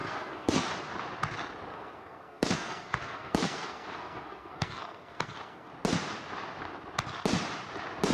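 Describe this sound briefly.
Category 4 ring shells firework cake firing in a steady sequence.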